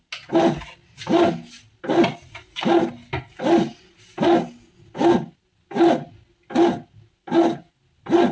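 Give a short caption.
Bread machine kneading gluten-free dough.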